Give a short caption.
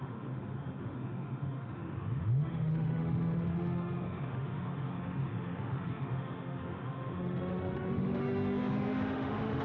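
Honda Integra's four-cylinder engine heard from inside the cabin while driving, with steady road noise.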